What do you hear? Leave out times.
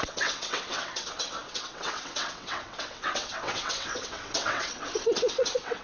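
Terrier-cross dog playing with a neoprene squid toy: a busy run of irregular scuffling, mouthing and breathing noises.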